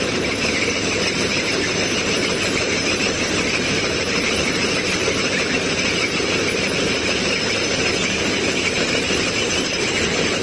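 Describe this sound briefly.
Plasser ballast cleaning machine at work, its excavating chain digging through the ballast stones under the rails while the machine's engines run: a steady, loud mechanical din with squealing.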